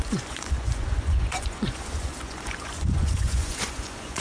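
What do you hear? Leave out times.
Short-handled hoe chopping into wet mud and a muddy bank: several sharp strikes at irregular intervals.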